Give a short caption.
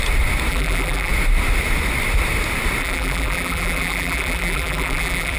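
River current rushing around the wading angler, a steady hiss, with a few gusts of wind rumbling on the microphone.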